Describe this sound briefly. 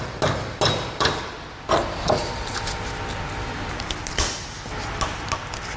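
Sharp metallic clinks and taps of hand tools working on a steel suspension part clamped in a bench vise, in scattered strikes, some ringing briefly, over a steady shop hum.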